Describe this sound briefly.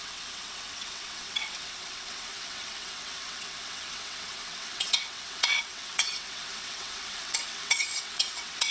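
A metal fork clinking and scraping against porcelain plates in short clusters of clicks as steamed fish pieces are pushed off one plate onto another, over a steady background hiss.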